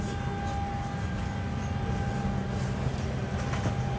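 Steady drone of a parked airliner's cabin air and power systems: a low hum with a thin, steady whine over it, and a faint knock near the end.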